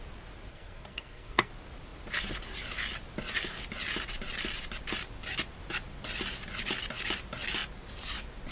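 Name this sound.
whisk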